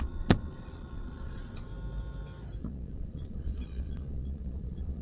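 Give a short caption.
Low, steady road and engine rumble heard from inside a slowly moving car.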